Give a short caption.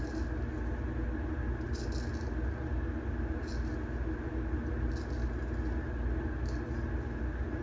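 Straight razor scraping through lathered beard stubble in short strokes, a crackly rasp repeated irregularly in little runs, over a steady low hum. This is the first rough pass through the beard.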